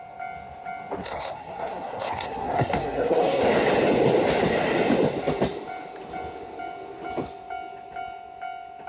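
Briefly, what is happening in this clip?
KiHa 40 diesel railcar passing close by.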